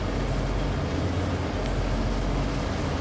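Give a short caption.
City bus heard from inside the cabin.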